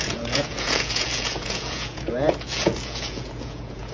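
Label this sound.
wrapping paper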